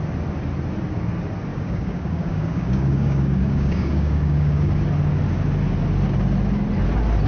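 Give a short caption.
A motor vehicle's engine running close by over street traffic noise.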